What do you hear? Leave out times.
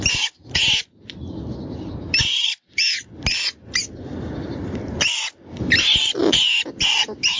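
Rat distress squeaks from the FoxPro 'Vermin Pest Control' predator call: rapid runs of short, shrill squeals in uneven bursts.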